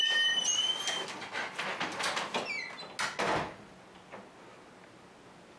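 A glass-paned interior French door being opened, its hinge giving a high, steady squeal for about a second, with a few shorter falling squeaks around one and a half seconds in. About three seconds in there is a single thud as the door shuts, and then little is heard.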